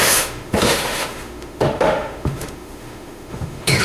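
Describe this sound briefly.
Lavender bath salts, a mix of Epsom salt and sea salt, being scooped from a plastic tub and poured into a large glass jar. Repeated short rushes of salt crystals pouring in, with clinks and knocks against the glass between them.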